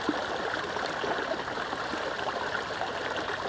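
Shallow rocky stream flowing over stones, a steady trickle.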